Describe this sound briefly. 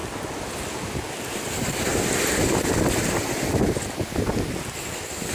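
Rough lake waves breaking and washing up a pebbly shore, with wind buffeting the microphone.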